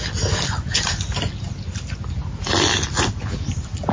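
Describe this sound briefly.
A person eating: chewing and crunching bites.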